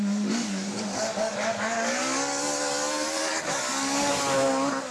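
BMW E30 M3 rally car's four-cylinder engine pulling hard past at close range, its pitch climbing, breaking briefly at a gear change about three and a half seconds in, then holding high.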